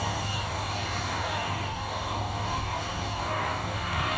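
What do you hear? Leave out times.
Align T-Rex 550E electric RC helicopter in flight: its Kontronik motor whine and rotor noise run throughout, with the pitch sweeping up and down as it passes.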